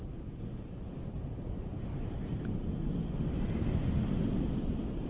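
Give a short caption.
Airflow of a paraglider in flight buffeting the camera's microphone.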